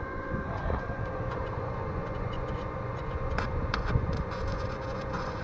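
Stick-welding arc from a small inverter welder, crackling steadily as a 2.5 mm electrode welds the steel column of an office chair, with a few sharper pops.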